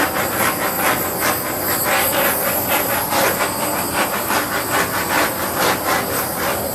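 Handheld torch flame hissing steadily as it is swept over wet acrylic paint to pop surface air bubbles, with a fast, uneven crackle running through it.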